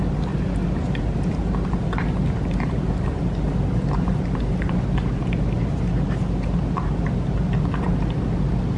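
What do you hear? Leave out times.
Toy poodle puppy eating soft, wet food from a bowl: faint, irregular wet chewing and lapping clicks, over a steady low hum.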